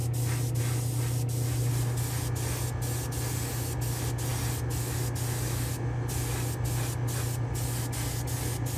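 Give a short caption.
Compressed-air spray gun hissing as it sprays 2K urethane clear coat, the hiss broken by many short pauses between passes, over a steady low hum.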